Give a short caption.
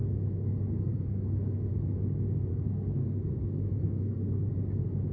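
Aircraft cabin noise in flight: a steady low drone of the engines and airflow, unchanging throughout.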